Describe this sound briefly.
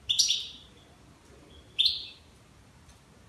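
European goldfinch calling in a cage.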